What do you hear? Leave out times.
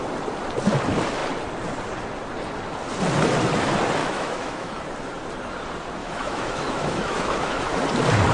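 Waves and surf washing, rising and falling in surges.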